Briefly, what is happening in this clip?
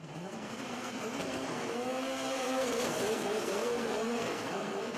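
Toleman TG184 Formula One car's turbocharged 1.5-litre Hart four-cylinder engine, loud.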